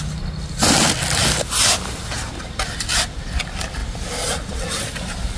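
Scattered rubbing and scraping noises over a low steady hum, the loudest a short scrape about half a second in and another just after.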